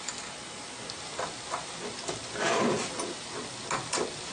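Handling noise of a coiled-spring belt, made from an oil-seal spring, being fitted over the brass flywheel of a model steam engine and a model dynamo's pulley: scattered light metal clicks, a soft rustle about two and a half seconds in, and two sharp clicks near the end.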